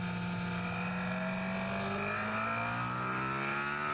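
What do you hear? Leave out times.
Onboard sound of an MV Agusta superbike engine pulling through the gears.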